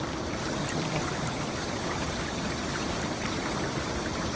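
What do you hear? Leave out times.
Rushing water of a shallow river riffle.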